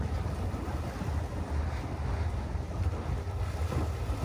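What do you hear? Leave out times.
Wind buffeting the microphone aboard a fishing boat at sea, a steady low rumble with the wash of the sea beneath it.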